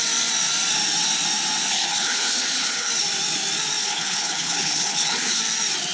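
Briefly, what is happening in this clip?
Milwaukee M18 FUEL 16-inch brushless battery chainsaw running at full speed as it cuts through an Austrian pine log: a steady high electric-motor whine over the rasp of the chain. The pitch dips slightly a few times as the chain bites under load.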